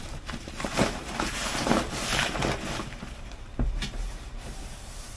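A Chrome Buran III fabric messenger bag being turned and opened by hand: rustling and scraping of the bag, with a few light knocks, the clearest about three and a half seconds in.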